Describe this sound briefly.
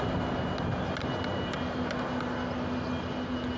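Low, steady drone of an inter-island ferry's engines coming in toward the pier, with a handful of sharp clicks.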